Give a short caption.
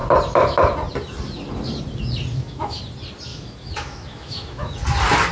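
A kitchen knife chopping boiled chicken, bones included, on a round wooden chopping block.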